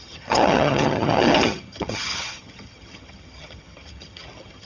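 A long white pipe scraping and sliding against the boat deck as it is dragged up, one loud scrape of about a second and a half that tails off, followed by a few faint knocks.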